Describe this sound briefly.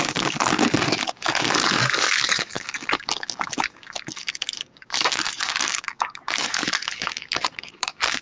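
Foil trading-card pack wrappers crinkling and tearing as packs are ripped open by hand, in irregular crackly bursts.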